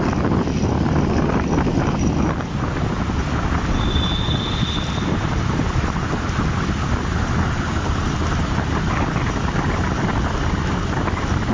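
Motorcycle on the move: steady wind rush over the microphone mixed with the bike's engine and tyre noise. A brief high-pitched tone sounds about three and a half seconds in.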